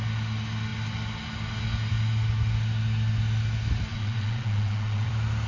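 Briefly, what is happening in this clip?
Claas tractor running steadily at a distance while pulling a mower through grass, heard as a low, even hum.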